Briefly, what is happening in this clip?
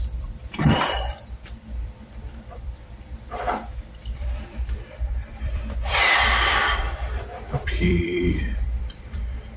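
Playing cards and paper being handled on a desk.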